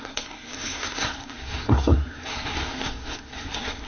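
Black-powder-coated rice hulls being pressed and packed by hand into a tissue-lined cardboard shell hemisphere: light rustling of the tissue and small clicks of the hulls, with a single sharper knock about two seconds in.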